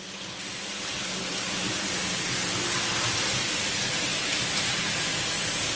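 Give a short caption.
N scale model freight train rolling past on the track.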